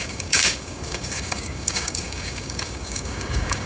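Handling noise from a foam packing block and a pair of small flush cutters as new microswitches are worked out of the foam: one short scraping rustle about half a second in, then only faint small ticks.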